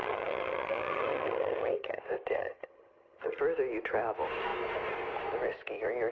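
Dialogue from a horror film trailer: a voice speaking with the thin, narrowed sound of a radio or small speaker, with a short pause about three seconds in.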